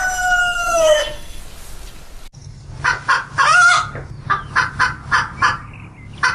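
Rooster crowing: the drawn-out end of a crow, falling slightly in pitch and stopping a little over a second in. After a pause comes a run of short clucks, about three a second, with one longer call in the middle.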